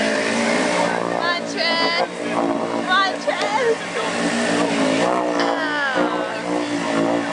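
ATV engines running hard at high revs as the machines churn through a deep mud pit, their pitch rising and falling as the riders work the throttle. Voices shout over the engines now and then.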